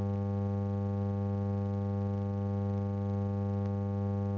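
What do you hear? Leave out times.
Steady electrical hum with a ladder of overtones, strongest in the low notes, and a couple of faint clicks: the empty soundtrack of a silent newsreel transfer, carrying only mains hum.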